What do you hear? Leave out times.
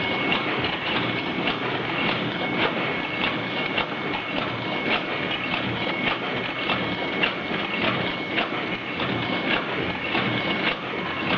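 Automatic soft-tube filling and sealing machine running.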